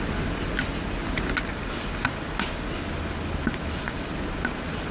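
Scattered light clicks and taps from handling, about eight in five seconds, each short and sharp, over a faint steady hiss.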